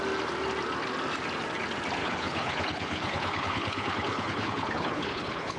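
Marinated fish pieces deep-frying in a wide wok of hot oil: a steady sizzle. The sound cuts off suddenly just before the end.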